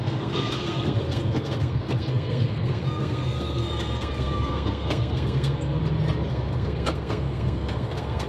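Miniature railway train rolling along the track, heard from the riding cars: a steady low rumble with scattered sharp clacks of the wheels over the rails.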